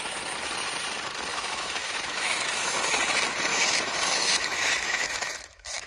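Toy RC rock crawler and double-flip stunt car with their small electric motors and gears whirring and wheels scrabbling on dirt, as the crawler drags the stunt car on a rope. The noise gets louder in the middle and cuts out briefly near the end.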